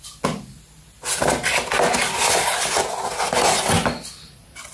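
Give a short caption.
Moulded paper-pulp egg carton being opened by hand.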